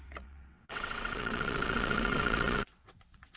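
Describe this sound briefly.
A string of knocks, clunks and scrapes from hand work under a Ford Transit Custom van: plastic wheel-arch liner and undertray being pulled about, and a ratchet on the underbody bolts.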